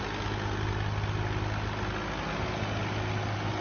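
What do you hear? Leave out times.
Fiat 480 tractor's diesel engine running at a steady speed while it powers a thresher, the machine noise and the engine's even hum mixed together.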